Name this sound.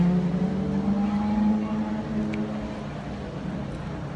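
motor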